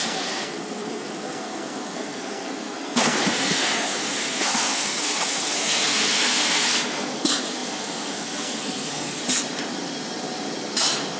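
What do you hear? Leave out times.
EPS foam cup moulding machine running.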